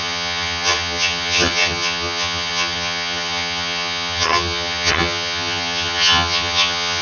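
Karaage deep-frying in a saucepan of hot oil: a steady sizzle scattered with small crackles, and two louder sharp clicks about four and a half seconds in, half a second apart.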